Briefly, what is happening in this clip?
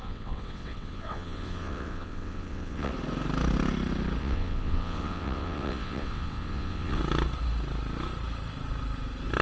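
Several dirt bike engines idling together at a standstill, a steady running hum.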